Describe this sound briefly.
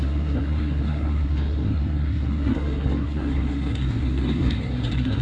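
Side-by-side UTV engine running steadily under way, its pitch dipping and rising a few times with the throttle.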